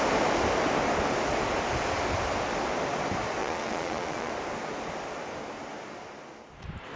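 Steady rushing outdoor noise of wind and waves, slowly fading out until it almost vanishes near the end.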